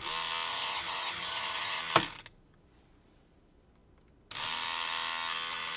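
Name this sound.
fuel pump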